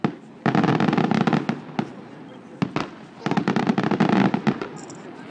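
Aerial fireworks exploding: a few single sharp bangs, and two stretches of rapid crackling pops, one about a second in and another past the three-second mark.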